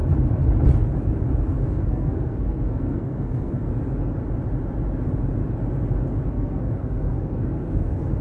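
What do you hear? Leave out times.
Steady low rumble of engine and tyre noise heard inside the cabin of a car driving along a country road.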